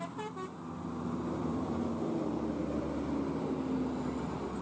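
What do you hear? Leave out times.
Heavy diesel trucks driving past, their engines running, with a vehicle horn tooting.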